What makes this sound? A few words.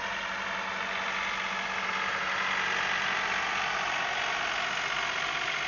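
tractor engine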